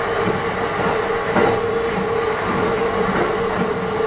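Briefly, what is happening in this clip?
JR East E531 series electric commuter train running at a steady speed, heard from inside a passenger car: a continuous rumble of wheels on rail with a steady hum, and now and then a wheel click over a rail joint.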